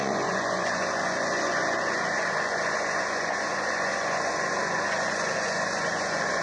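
Engine of a flying boat running steadily, its pitch sinking slightly near the start and rising again near the end as the engine speed or distance changes.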